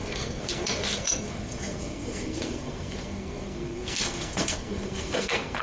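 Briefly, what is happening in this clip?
Hard objects, such as tools or small hardware, being handled: scattered sharp clinks and light knocks.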